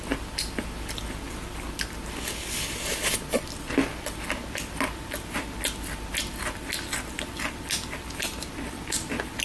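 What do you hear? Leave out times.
A crunchy cookie being bitten and chewed, a steady run of sharp, irregular crunches.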